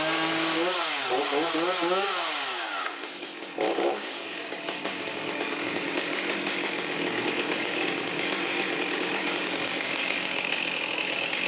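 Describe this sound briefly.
Stihl 039 64cc two-stroke chainsaw started by its pull cord.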